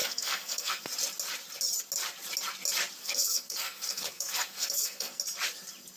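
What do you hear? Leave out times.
Wire-mesh skimmer scraping and tapping against an iron kadhai as makhana (fox nuts) are stirred while frying in oil: a rapid, uneven run of metallic scrapes and clicks.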